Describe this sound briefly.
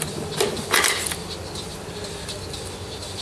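Scattered small clicks and taps as self-tapping countersunk screws are driven in with a hand screwdriver and the screws and parts are handled.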